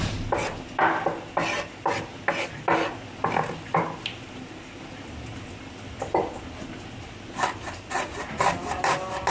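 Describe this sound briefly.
Chef's knife mincing onion on a wooden cutting board: runs of quick, irregular knocks of the blade on the board.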